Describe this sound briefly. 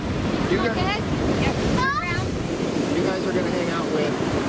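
Wind buffeting the microphone over steady ocean surf.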